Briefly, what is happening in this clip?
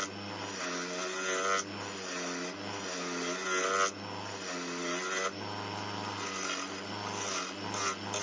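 Wood lathe running with a square cherry blank spinning, a gouge cutting in and out as the blank is roughed toward round; the motor hum holds steady while the cutting noise comes and goes in bursts and the pitch wavers under load.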